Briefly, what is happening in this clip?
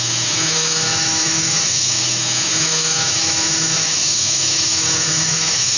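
Tormach 440 CNC mill cutting aluminum with a 3/16-inch carbide end mill on an adaptive toolpath.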